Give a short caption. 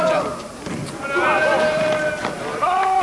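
Voices shouting across an outdoor basketball court during play: a few short calls.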